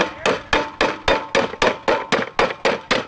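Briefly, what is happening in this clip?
Claw hammer driving nails through a steel ICF anchor hanger into a wooden joist.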